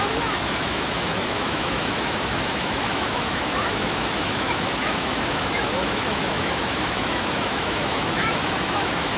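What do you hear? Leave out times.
Steady rushing of a wide, low curtain waterfall, the river pouring over a long rock ledge in one even wash of water noise.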